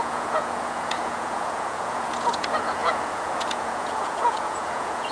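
Distant waterfowl calling on a lake: short calls scattered over steady background noise, the loudest about four and a half seconds in, with a brief high chirp near the end.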